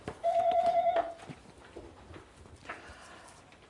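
A brief high-pitched squeak lasting under a second, steady with a slight waver and a drop in pitch as it ends. It is followed by a few light clicks and knocks of handling at the desk.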